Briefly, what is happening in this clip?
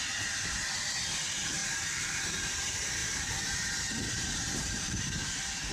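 Hawthorn Leslie 0-6-0 saddle-tank steam locomotive hissing steam as it runs in with its coaches rolling past.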